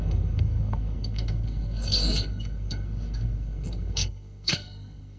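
Metal clicks and clanks of an iron-barred gate door being opened and pushed shut, the loudest about two seconds in and a few more near four to five seconds, over a low engine rumble that cuts off about four seconds in.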